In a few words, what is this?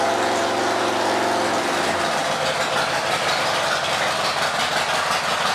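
motorcycle engine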